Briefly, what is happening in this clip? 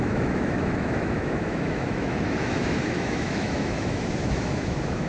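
Ocean surf breaking and washing on a sandy beach, a steady wash of noise, with wind rumbling on the microphone.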